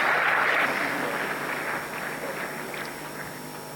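Audience applauding, the clapping fading out over the first couple of seconds to near silence.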